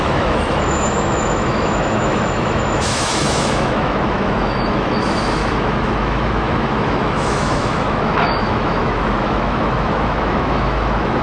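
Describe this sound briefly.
Steady jet roar from a Boeing 787-9's twin turbofan engines as the airliner climbs out overhead after take-off.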